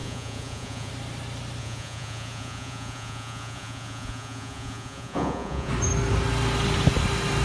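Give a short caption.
Mazda Bongo truck's engine idling steadily.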